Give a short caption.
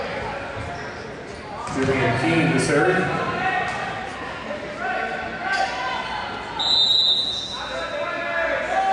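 Volleyball match sounds in an echoing gymnasium: players calling and spectators talking throughout, with the ball being struck and hitting the floor.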